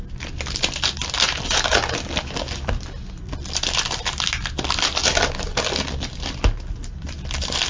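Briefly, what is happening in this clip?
Foil trading-card pack wrappers crinkling and cards rustling as they are handled, in several separate bursts of crackling with short pauses between.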